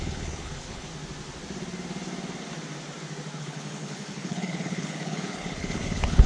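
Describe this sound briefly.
Motorcycle engine running slowly and growing louder as the bike is ridden across a wooden plank bridge towards the listener.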